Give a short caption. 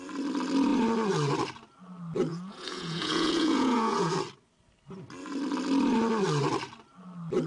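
Lion roaring.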